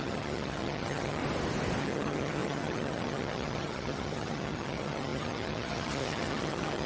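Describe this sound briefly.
Sea surf breaking on a sandy beach: a steady rush of waves crashing and washing up the sand.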